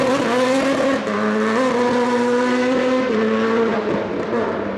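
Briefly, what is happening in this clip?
Turbocharged 1,155 cc four-cylinder engine of a Citroen Saxo hill-climb race car under hard acceleration as the car passes and pulls away.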